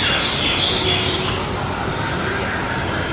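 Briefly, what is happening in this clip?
Birds chirping and calling in several short bouts over a steady high insect drone, like crickets.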